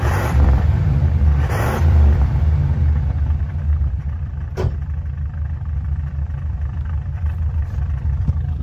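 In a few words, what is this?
car engine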